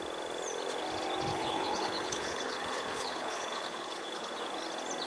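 Small birds chirping and twittering with many short, scattered calls over a faint outdoor background, with a steady thin high tone underneath.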